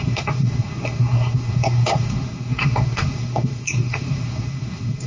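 Irregular small clicks and smacks, the mouth and hand noises of a person signing in American Sign Language, over a low steady hum.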